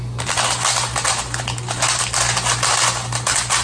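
A plastic 3x3 speedcube being turned very fast in a speedsolve. Its layer turns make a rapid, uneven clatter of clicks that starts about half a second in.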